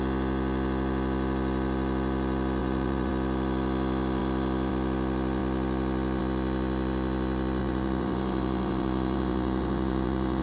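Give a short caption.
Electric high-pressure air pump running steadily as it inflates an inflatable boat through a hose, a constant motor drone with many even tones.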